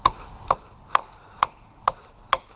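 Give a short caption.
Estwing tomahawk's steel blade chopping into a hand-held stick angled against a chopping log, carving it.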